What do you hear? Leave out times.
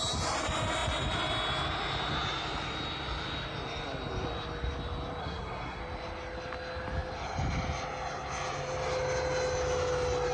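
Electric ducted fans of radio-controlled jets, a Freewing Stinger 90mm and an Avanti S 80mm, whining in flight.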